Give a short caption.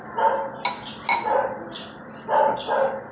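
A dog barking repeatedly in short bursts.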